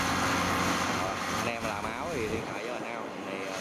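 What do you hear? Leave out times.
Engine of a small tracked rice-hauling carrier running steadily as it drives through rice stubble.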